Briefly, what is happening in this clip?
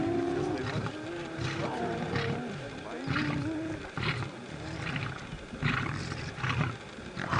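Male lion growling in low, rough bursts over its buffalo kill.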